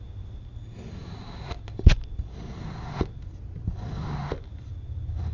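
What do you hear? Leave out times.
Kitchen knife slicing through blocks of kinetic sand.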